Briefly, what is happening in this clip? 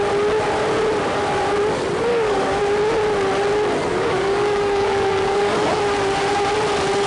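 Loud, steady engine drone: a constant hum over a hiss, its pitch wavering slightly now and then.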